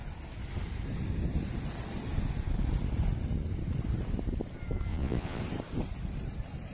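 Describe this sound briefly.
Small sea waves lapping and washing on a sandy shore, with wind buffeting the microphone in a low rumble.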